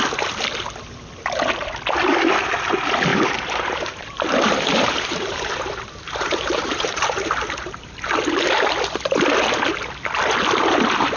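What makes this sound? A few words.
water splashing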